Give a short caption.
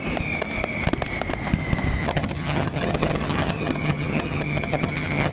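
Fireworks display: a dense, unbroken barrage of rapid bangs and crackles.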